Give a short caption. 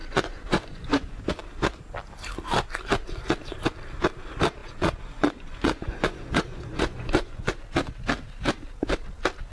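Ice coated in matcha and milk powder being bitten and chewed.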